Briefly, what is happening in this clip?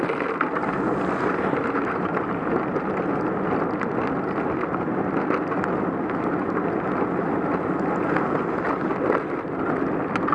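Steady rushing noise of a bicycle riding on wet roads in the rain: tyre spray and wind on the microphone.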